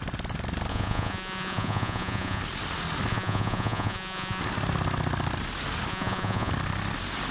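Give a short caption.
Modified Honda GX200 engine with a bored 76 mm piston being run in: it idles steadily with a fast, hard firing rhythm.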